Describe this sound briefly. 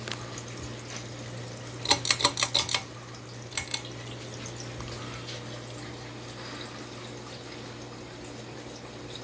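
Crown 52-inch ceiling fan running with a steady low hum.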